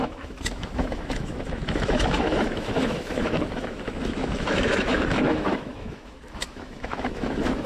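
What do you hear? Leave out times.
Mountain bike riding down a rough dirt trail: tyre roar and frame and chain rattle over bumps, with wind buffeting the microphone.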